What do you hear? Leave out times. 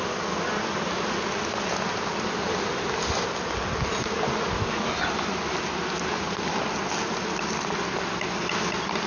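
Honeybees buzzing in a steady low hum over an opened hive full of frames.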